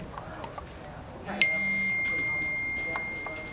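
A horse's hooves falling on soft arena footing; a bit under halfway through, a single high ringing tone starts suddenly and fades slowly over about two seconds, becoming the loudest sound.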